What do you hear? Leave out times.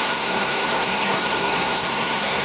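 CNC lathe running while it machines a threaded bushing: a steady hissing machine noise that breaks off and resumes abruptly several times.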